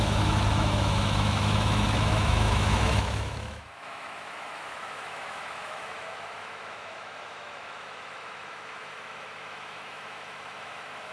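New Holland 3630 TX Super tractor's three-cylinder diesel engine running as it pulls a rotavator through the soil. Loud and close at first, then it cuts suddenly to a quieter, more distant engine sound about four seconds in.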